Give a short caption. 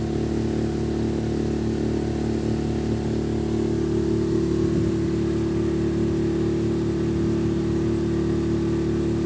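Motorboat engine running at a steady pitch, heard from aboard the boat.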